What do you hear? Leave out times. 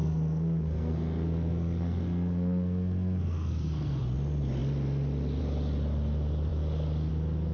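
Heavy truck's diesel engine running while the rig drives through traffic, its pitch dropping and picking up again a few times.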